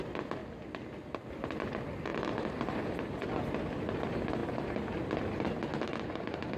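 Fireworks display: a rapid, continuous run of sharp bangs and crackles from bursting shells, getting denser and louder about two seconds in.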